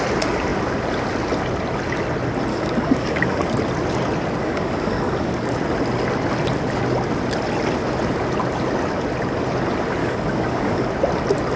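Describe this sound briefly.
Shallow river water running over rocks in a steady rush, with small splashes now and then.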